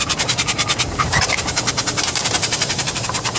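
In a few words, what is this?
spray bottle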